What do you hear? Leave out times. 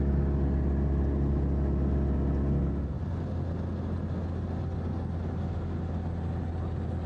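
Car engine and road noise heard from inside the moving cabin: a steady low drone that jumps to a new pitch suddenly a few times.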